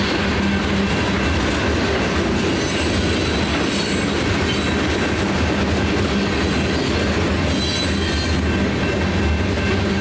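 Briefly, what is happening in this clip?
A freight train of tank cars and covered hoppers rolling past: a steady rumble of steel wheels on rail.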